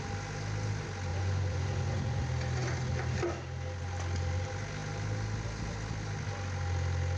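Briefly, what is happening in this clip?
Kobelco SK50UR mini excavator's diesel engine running loud and steady.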